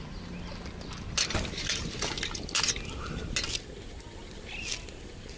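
Light, sharp clicks and clinks of a small knife blade and steel bowl as fresh green herbs are cut by hand, about half a dozen at irregular intervals.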